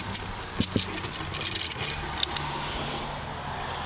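Light clicks and rattles of a GFCI outlet and screwdriver being handled at an electrical box, thickest in the first couple of seconds, over a steady low engine-like hum in the background.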